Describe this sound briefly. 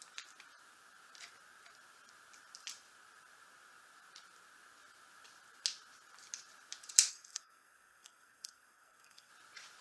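Self-adhesive clear rubber bumper pads being peeled off their plastic backing sheet and pressed onto a painted wooden base: scattered small crackles and ticks at irregular intervals.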